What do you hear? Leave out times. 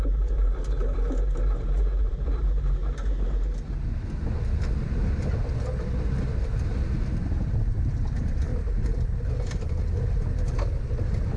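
4WD vehicle driving along a rough dirt track: a steady, loud low rumble of engine and tyres, broken by frequent small knocks and rattles from the bumps.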